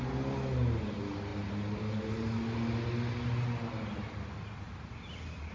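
A motor vehicle's engine going by, a low hum that swells and eases in pitch and loudness for about five seconds, then fades.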